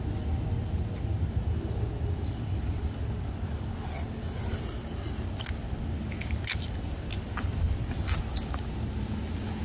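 Masking tape being pulled off its roll and torn, heard as a few short sharp clicks and snaps in the second half, the loudest about six and a half seconds in, over a steady low outdoor rumble.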